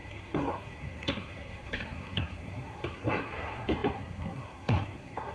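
Plastic slotted spatula clacking and scraping against a stainless steel pot as browning ground beef is stirred: a dozen or so irregular sharp knocks.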